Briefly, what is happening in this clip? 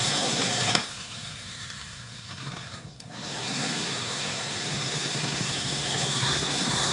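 Corded electric hand drill with a 10 mm bit boring out the oil-pump passage in a motorcycle clutch cover, run in two bursts with the motor whine rising and falling under load; the hole is being deepened to 10 mm.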